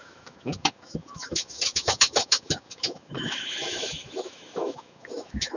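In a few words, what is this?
paintbrush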